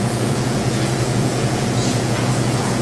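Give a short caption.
A steady low hum with faint background noise, after the last sung and guitar notes die away in the first moment.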